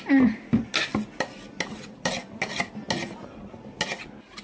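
A metal spoon scraping and knocking against a stainless steel mixer-grinder jar as thick mayonnaise is emptied into a bowl: irregular clinks and scrapes, several a second.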